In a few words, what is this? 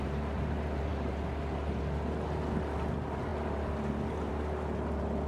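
boat engine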